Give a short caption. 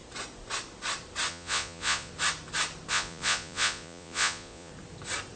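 An orange being zested on a handheld metal grater.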